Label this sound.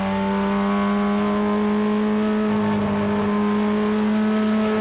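race car engine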